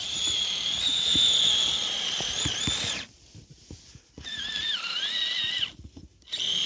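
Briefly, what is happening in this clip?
Kyosho Blizzard RC snowcat's electric motor and gear drive whining in bursts as the throttle is worked, the pitch rising and falling.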